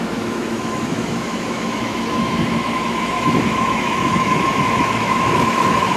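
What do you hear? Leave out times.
Tobu Noda Line electric train pulling out of the station.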